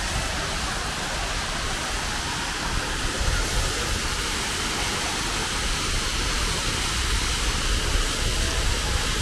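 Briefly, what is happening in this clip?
Steady rush of falling water, with gusty low rumble of wind on the microphone.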